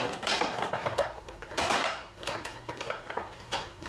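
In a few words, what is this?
plastic packaging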